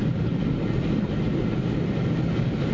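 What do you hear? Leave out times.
Steam-hauled train running steadily at speed, heard from a carriage window: a loud, even rumble of wheels on the rails.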